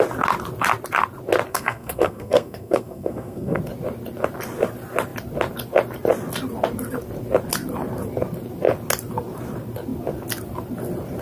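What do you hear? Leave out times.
Crunchy chewing of a white slate pencil bar.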